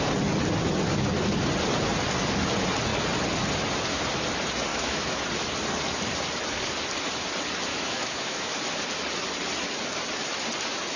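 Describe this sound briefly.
Steady rain.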